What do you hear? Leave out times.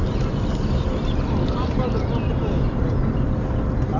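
Steady wind rumble on the microphone over open water, with faint distant voices and a faint steady hum underneath.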